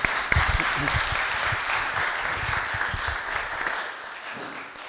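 Church congregation applauding, dying away near the end.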